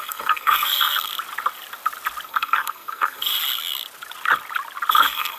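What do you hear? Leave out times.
Water lapping and slapping against a plastic kayak hull in many sharp little hits, with repeated short stretches of a fishing reel being cranked as a hooked fish is played on a bent rod.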